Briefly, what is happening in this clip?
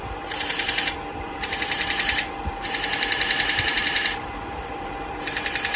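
Wood lathe running steadily with an ash table-leg blank spinning, broken by repeated short scratching hisses as a pencil is touched to the turning wood to mark its high and low spots.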